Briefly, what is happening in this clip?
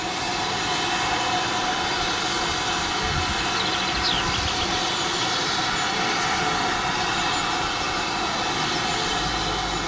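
Steam locomotive, the Southern Railway U class 2-6-0 No. 31806, standing at a platform with steam hissing steadily from it before departure.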